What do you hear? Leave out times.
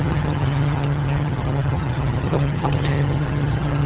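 Road traffic.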